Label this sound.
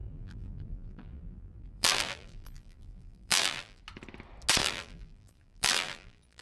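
suppressed rifle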